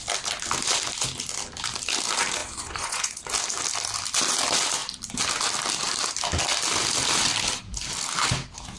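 Plastic wrapping crinkling and rustling in irregular handfuls as a rolled diamond-painting canvas is unwrapped and unrolled by hand, with a few brief pauses.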